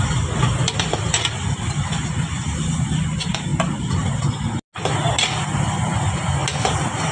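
Cut yardlong beans stir-frying in a large metal wok: a steady sizzle over a low rumble, with a metal ladle scraping and clinking against the wok now and then. The sound drops out briefly about four and a half seconds in.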